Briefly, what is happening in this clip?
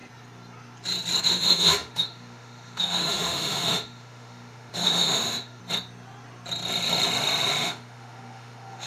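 Homemade electric coconut grater driven by a fan motor, humming steadily while a coconut half is pressed against its spinning serrated head.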